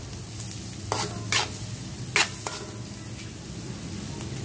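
Sliced onion and large red and green chillies sizzling in a wok while a metal spatula stirs them, the spatula scraping against the pan three times in the first two and a half seconds, then a steady sizzle.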